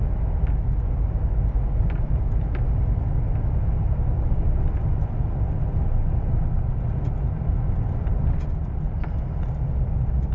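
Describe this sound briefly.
Heavy diesel truck driving at a steady speed, heard from inside the cab: a constant low engine and tyre rumble with a faint engine hum, and a few light clicks from the cab.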